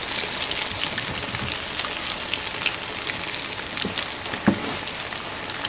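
Potato pancakes frying in shallow oil in a nonstick pan: a steady sizzle full of quick crackles and pops. A wooden spatula works in the pan, giving a couple of louder soft strokes about two-thirds of the way through and near the end.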